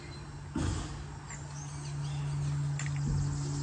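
An air compressor running steadily next door, its hum building louder from about halfway through. A single sharp knock comes about a second in, with a faint click near the end.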